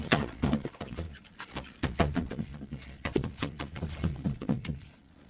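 A freshly landed fish thrashing while held up for unhooking, its body knocking against the boat in a fast, irregular run of thuds and taps that dies away about four and a half seconds in.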